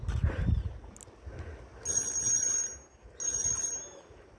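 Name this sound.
fishing reel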